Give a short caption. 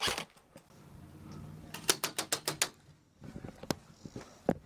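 Airsoft electric guns firing full-auto bursts, a fast clicking rattle. It comes in repeated volleys.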